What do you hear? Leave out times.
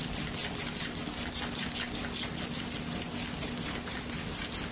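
A screwdriver scraping and picking at the carbon electrode of a zinc-carbon battery cell.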